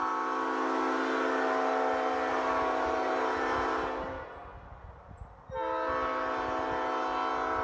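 3D-printed PETG replica of a Nathan Airchime P5A five-chime train horn, blown on compressed air at 120 psi. The chord is held until about four seconds in and trails off. It is then sounded again for a blast of about two and a half seconds, starting near six seconds.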